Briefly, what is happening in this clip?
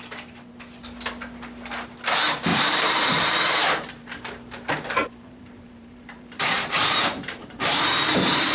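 Cordless drill driving hex-head sheet-metal screws through a pine board into a metal ceiling grid.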